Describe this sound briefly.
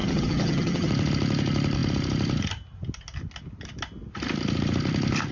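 Mitsubishi TL261 26cc two-stroke brush cutter engine running at speed, with a few brief dips.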